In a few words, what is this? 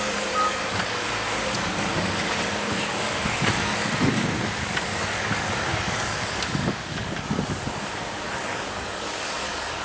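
reversing alarm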